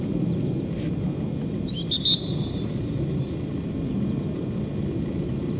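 Steady low outdoor rumble, with a brief high-pitched chirp about two seconds in.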